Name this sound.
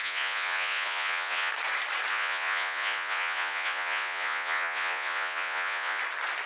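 applause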